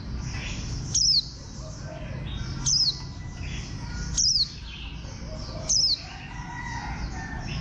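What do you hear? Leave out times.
White-eye calling.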